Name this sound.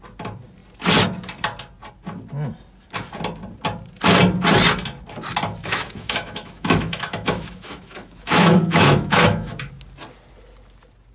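tool handling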